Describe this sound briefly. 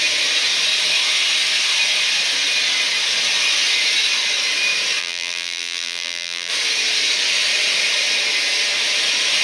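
Carpet-cleaning brush machine running as it is worked across carpet: a constant motor hiss with no change in level.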